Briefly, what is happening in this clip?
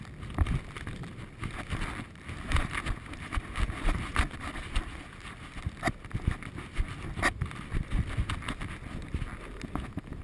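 Handling noise on the microphone of an action camera with its lens covered: irregular sharp knocks and rubbing over a low rumble, with about five louder knocks spread through.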